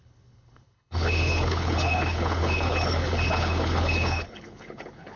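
Tracked excavator running, with its travel alarm beeping five times about two-thirds of a second apart over a low engine hum. It starts abruptly about half a second in and falls away about a second before the end, leaving a quieter steady background noise.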